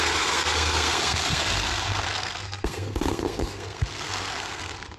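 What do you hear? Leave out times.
Fireworks display.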